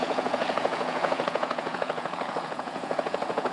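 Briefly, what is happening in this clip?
Radio-controlled scale Bell 206 JetRanger model helicopter flying low, its engine and main and tail rotors running with a steady drone.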